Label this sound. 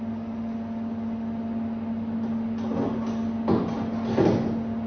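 welder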